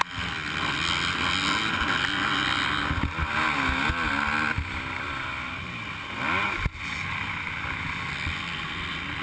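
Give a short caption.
Motocross dirt bike engine racing, revving up and down through the gears as the throttle is worked, with wind buffeting a helmet-mounted camera's microphone. A few times the sound drops sharply for a moment.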